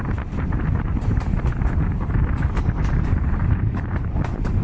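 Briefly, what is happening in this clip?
Wind buffeting the microphone held out of a moving railway carriage's window, over the steady rumble of the train running on the track, with irregular sharp clicks from the wheels and rails.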